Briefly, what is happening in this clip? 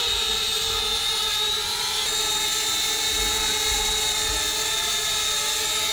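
DJI Spark quadcopter hovering low, its propellers giving a steady high-pitched whine that wavers slightly in pitch.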